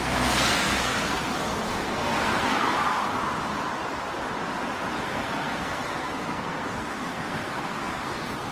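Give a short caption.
Road traffic.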